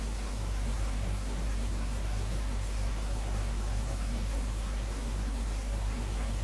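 Steady electrical mains hum with static hiss on the recording line, a constant low buzz that does not change: the interference behind the disturbed sound of the recording.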